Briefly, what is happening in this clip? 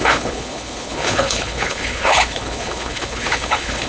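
Scattered light clicks and taps of a hand fitting the cable and its nut onto the new starter motor's terminal, with some rustling of wiring, over a low steady hum.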